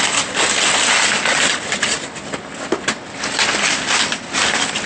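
Rustling and crinkling of paper being handled, with scattered light taps and clicks.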